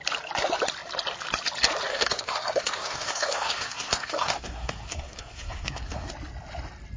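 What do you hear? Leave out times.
A hooked fish thrashing at the water surface: continuous splashing and spattering water.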